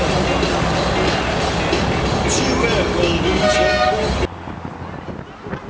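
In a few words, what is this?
car horn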